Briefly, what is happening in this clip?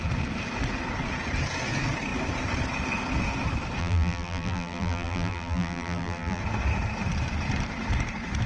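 Lionel Standard Gauge model train running on three-rail tinplate track, heard from a camera riding on it: a steady, close, fluttering rumble of the electric motor, gearing and wheels on the rails.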